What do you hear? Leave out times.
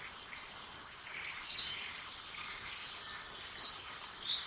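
Forest ambience.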